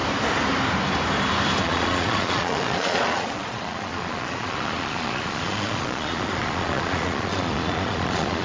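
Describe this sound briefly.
Steady road traffic passing close by, with a low engine hum underneath.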